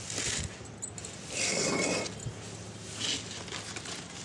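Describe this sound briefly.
Money plant (pothos) leaves and stems rustling as the plants are handled during pruning, with scattered light clicks and jingles.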